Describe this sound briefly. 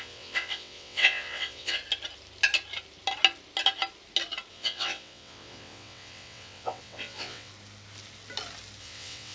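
Onions frying in hot oil in a clay cazuela, a faint steady sizzle.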